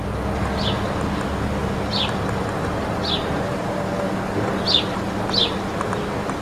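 A bird repeating a short, falling chirp six times, roughly a second apart, over steady outdoor background noise.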